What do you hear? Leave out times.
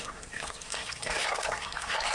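Stream water splashing and sloshing as a large gutted fish is swished and rinsed by hand in the shallows.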